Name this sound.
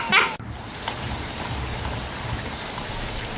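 rain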